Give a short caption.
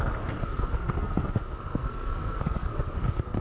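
Motorcycle riding on a dirt road: a dense low rumble of engine and tyres on the rough surface with wind on the microphone, frequent small knocks from bumps, and a thin steady whine.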